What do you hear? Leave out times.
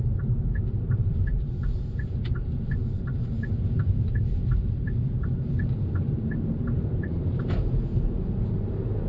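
Road and engine rumble heard inside a moving car's cabin.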